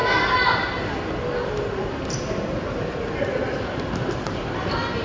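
Indistinct voices and crowd murmur in a school gymnasium, with a basketball bouncing on the hardwood court a few times.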